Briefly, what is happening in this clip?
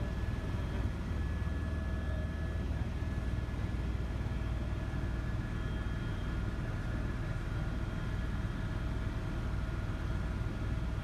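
Helicopter in flight heard from inside the cabin: a fast, low throb from the main rotor under a steady noise of engine and airflow, with several steady whining tones on top.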